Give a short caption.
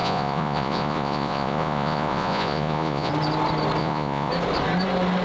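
Citroën Saxo rally car engine heard from inside the cabin at stage pace, revving up and dropping back in pitch again and again as the driver shifts gears and lifts for corners, over steady road and tyre noise.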